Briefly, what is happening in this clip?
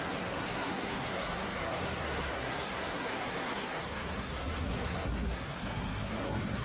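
Heavy rain pouring down steadily, heard from inside a tent: an even rushing hiss of rain on the tent fabric and the grass outside.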